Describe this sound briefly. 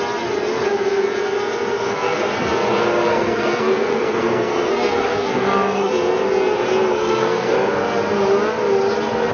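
A field of Super 600 micro sprint cars racing on a dirt oval, their high-revving 600cc motorcycle engines running together in a loud, continuous engine note whose pitch wavers up and down.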